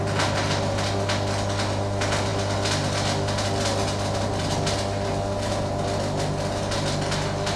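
Manual metal arc (stick) welding arc crackling continuously as the electrode runs a weld on a steel angle-iron joint, the arc struck right at the start.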